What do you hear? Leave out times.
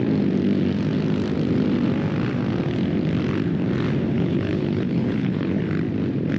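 Racing ATV (quad) engines running hard on a motocross track, their pitch rising and falling as they accelerate and shift, with more than one engine heard at once.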